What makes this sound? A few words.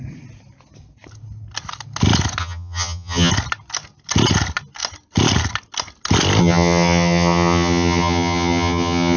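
RC car engine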